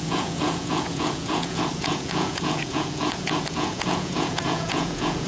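A small 12 V DC diaphragm water pump running, a low hum with a rapid, even pulsing as it pushes water out through the misting nozzles. A handful of sharp clicks come in the middle.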